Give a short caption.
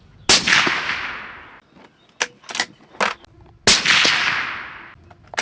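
Suppressed .308 Winchester bolt-action rifle (Ruger American with a SilencerCo Hybrid 46 suppressor) firing.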